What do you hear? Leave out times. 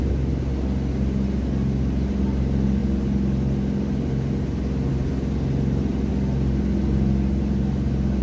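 A boat's engine running steadily under way, a constant low droning hum, with the rush of water along the hull, heard on board.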